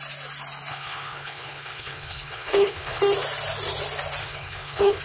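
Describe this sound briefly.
HO-scale slot cars running laps on the track: a steady high whirring hiss, with a few short pitched blips.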